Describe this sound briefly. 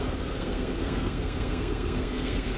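Approaching CSX freight train led by GE AC4400CW diesel locomotives: a steady rumble of engines and wheels on the rails, growing slowly louder.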